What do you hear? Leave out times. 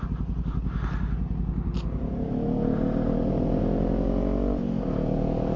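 Small parallel-twin sport motorcycle engine pulling hard.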